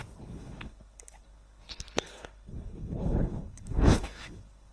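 Two sharp clicks about two seconds in, from typing at a computer keyboard, amid a few soft rushes of noise; the loudest rush comes about four seconds in.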